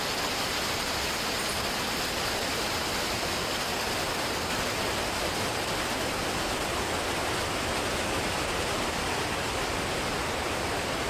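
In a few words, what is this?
ambient noise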